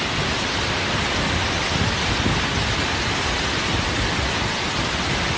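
Fast floodwater rushing along a roadside channel in a heavy rainstorm: a loud, steady rushing noise.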